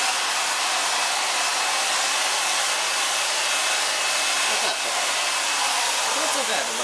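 Handheld hair dryer running steadily, blowing warm air over a small wet dog's coat: an even rushing whoosh with a faint high whine.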